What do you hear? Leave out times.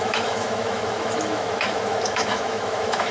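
Oil sizzling in a hot frying pan as the cook starts the sauté.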